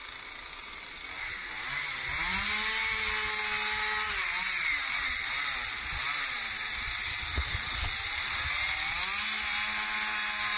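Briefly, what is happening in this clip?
Stihl MS 181 two-stroke chainsaw with a carving bar, cutting into oak.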